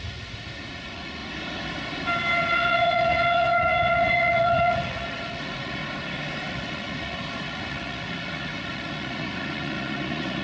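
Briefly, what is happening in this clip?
Horn of an approaching 060-DA (LDE2100) diesel-electric freight locomotive sounding two blasts on one steady note.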